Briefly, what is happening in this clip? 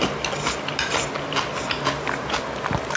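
Close-miked eating of clam kalguksu and kimchi.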